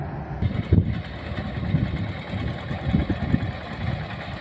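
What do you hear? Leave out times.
A large tracked tractor's diesel engine runs steadily under load while pulling a disc harrow.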